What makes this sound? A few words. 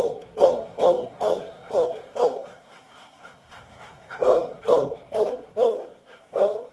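dog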